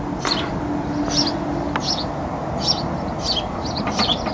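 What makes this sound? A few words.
bird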